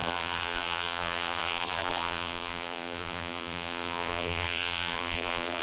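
Mountain bike tyres rolling and splashing through a flooded, muddy track, a hissing swish of water and mud spray. It swells near the start, again about two seconds in, and from about five seconds on, easing off in between.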